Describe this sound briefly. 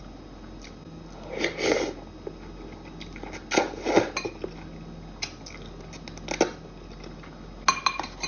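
A metal fork and spoon clinking and scraping against a glass bowl of noodle soup in many short, sharp clicks, with a few longer slurps of noodles.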